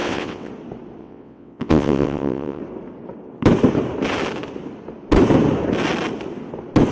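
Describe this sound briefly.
A 215-shot fireworks cake firing.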